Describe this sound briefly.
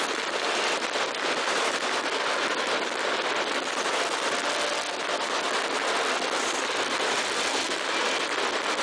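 Row of pyrotechnic ground fountains (gerbs) spraying, a steady dense hiss that holds at one level throughout.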